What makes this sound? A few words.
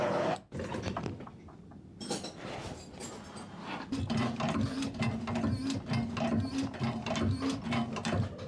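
hydraulic press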